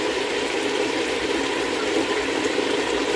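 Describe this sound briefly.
Chicken pieces frying in a stainless steel pot with pomegranate molasses just poured over them, giving a steady sizzle and bubble.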